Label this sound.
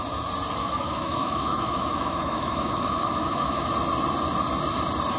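propane torch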